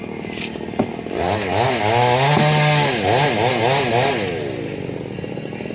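A chainsaw running, its pitch rising and falling again and again as it is revved while cutting, with three sharp axe blows on wood: about half a second in, near the middle, and near the end.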